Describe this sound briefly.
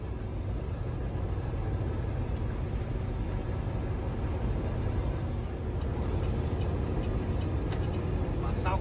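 Engine and road noise of a car-hauler semi truck heard from inside its cab at highway speed: a loud, steady low rumble.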